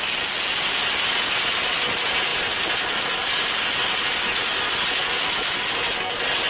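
Benjo band playing at close range. The drums and cymbals blur into a steady, distorted din that overloads the microphone, so no single beat stands out.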